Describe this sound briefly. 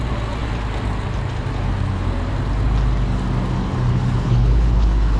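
Wind rush and rolling noise from a bicycle ride, picked up by a handlebar-mounted camera, with car traffic on the road alongside.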